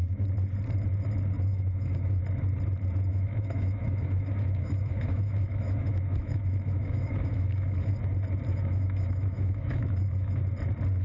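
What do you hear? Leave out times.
Steady low rumble of a bicycle riding over wet pavement, picked up by a GoPro Hero 2 mounted on the seat post: road vibration and wind noise on the camera, without a break or change.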